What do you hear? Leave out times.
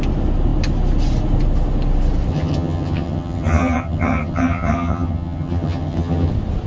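Lorry's diesel engine running, a steady low rumble.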